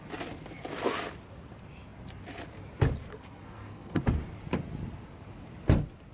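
Knocks and thumps around a car as its occupants get out: a car door being shut, with rustling and handling knocks, the loudest thump near the end.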